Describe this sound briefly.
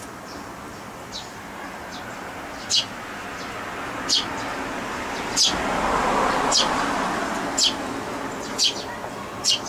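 Eurasian tree sparrows chirping.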